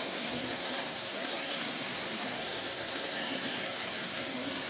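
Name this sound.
rushing noise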